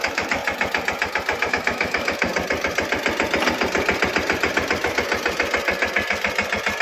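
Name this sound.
tractor engine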